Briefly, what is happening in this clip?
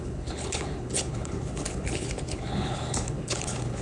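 Trading cards being slid into soft plastic sleeves and rigid plastic toploaders.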